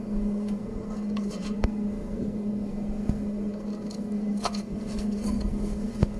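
Light clicks and taps of wooden dowels being pushed into the holes of small particleboard shelf panels and the panels being handled, a few separate knocks spread out, over a steady low hum.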